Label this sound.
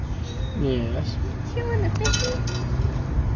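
human voice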